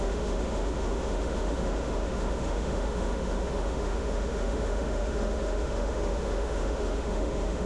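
TEM2 shunting locomotive's diesel engine running steadily at the fourth controller position, loaded to about 300 kW into a water rheostat during its run-in after a major overhaul, heard inside the cab.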